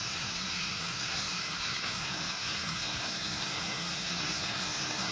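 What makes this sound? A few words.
motorcycle engine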